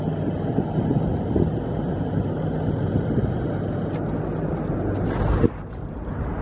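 Steady rumble and engine drone of a moving vehicle, with a brief dip in loudness about five and a half seconds in.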